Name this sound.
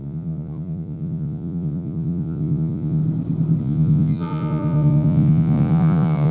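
train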